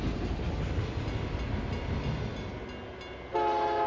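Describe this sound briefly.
Locomotive horn sounding a chord in three blasts.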